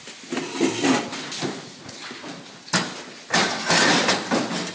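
Rustling, scraping and knocking as parts and tools are handled on a workbench, with two sharp clicks about three seconds in.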